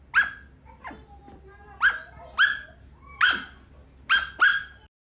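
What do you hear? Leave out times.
Shetland sheepdog puppy barking: about eight short, sharp, high-pitched barks, some in quick pairs.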